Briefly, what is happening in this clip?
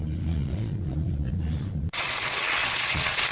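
Low, steady room rumble.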